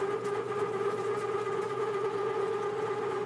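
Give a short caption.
Metal lathe running while a two-inch drill bit bores into a solid aluminium bar: a steady pitched machine hum with cutting noise.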